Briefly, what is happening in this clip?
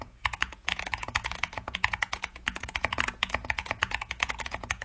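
Fast, continuous typing on a mechanical keyboard fitted with Cerakeys V2 ceramic keycaps and Gateron Cream Soda linear switches in an aluminium KBDFans Tofu65 2.0 case.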